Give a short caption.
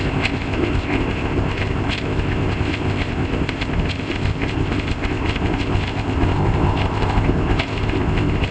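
Steady, loud wind rumble on the microphone of a handlebar-mounted camera on a road bike riding at speed.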